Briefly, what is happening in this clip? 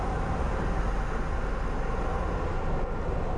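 A steady low mechanical rumble with an even noisy haze above it, and faint held tones that come and go.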